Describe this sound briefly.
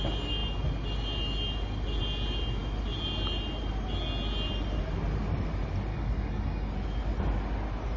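Queensland Rail electric Tilt Train rolling slowly into the platform, a steady low rumble.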